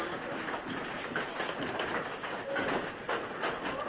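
Wooden machinery of a working Dutch windmill running: a continuous rumbling clatter with knocks repeating every half second or so.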